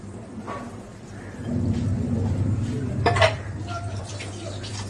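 Spice paste frying in ghee and oil in an aluminium kadai, bubbling and crackling with small spits, over a steady low hum. A sharp clink about three and a half seconds in is the loudest sound.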